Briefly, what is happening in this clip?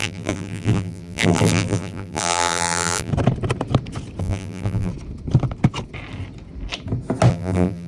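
Small electric screwdriver running in two bursts.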